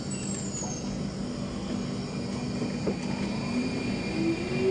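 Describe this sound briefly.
Singapore MRT train heard from inside the carriage.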